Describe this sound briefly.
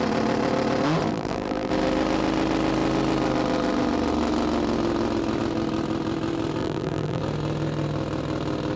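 Mazda RX-7's rotary engine running hard under a launch and full-throttle acceleration.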